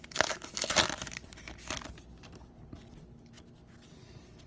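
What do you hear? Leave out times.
Crinkly wrapper of a pack of baseball cards being torn open and crumpled.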